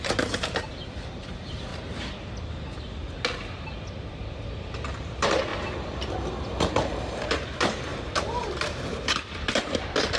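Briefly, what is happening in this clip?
Skateboard on concrete: wheels rolling, with many sharp clacks of the deck and wheels striking the ground as tricks are popped and landed.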